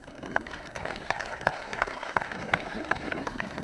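Audience applauding, with single claps standing out; the applause builds about half a second in and thins out near the end.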